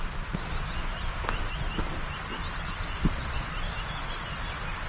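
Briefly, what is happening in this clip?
Small songbirds singing in quick, high, repeated notes and short trills over a steady outdoor hiss.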